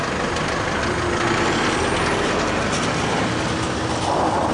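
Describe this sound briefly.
Diesel four-wheel-drive engines running close by as vehicles crawl past on a gravel track.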